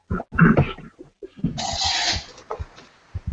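Choppy video-call audio: brief scraps of a remote voice and a short burst of hiss cutting in and out, as the call's sound breaks up.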